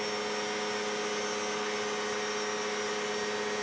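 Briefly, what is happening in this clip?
Light aircraft's engine and propeller running steadily during the climb-out after takeoff: an even, unchanging drone over a constant hiss of air rushing past the open cockpit.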